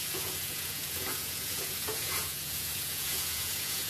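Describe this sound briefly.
Elephant apple slices sizzling as they fry with spices in a nonstick pan, stirred with a wooden spatula. The spatula gives a short scrape or knock against the pan now and then.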